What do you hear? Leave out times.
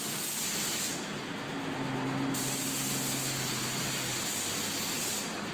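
Gravity-feed compressed-air paint spray gun hissing steadily as it sprays paint.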